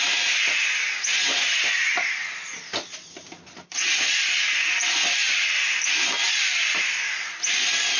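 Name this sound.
power drill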